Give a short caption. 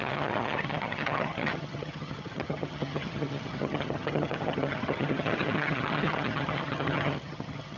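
Hoofbeats of galloping horses, a dense rapid clatter on an old film soundtrack.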